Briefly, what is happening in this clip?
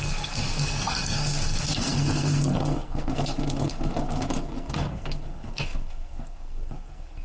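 Kitchen tap running into a stainless steel sink while a fish is rinsed and rubbed by hand under the stream.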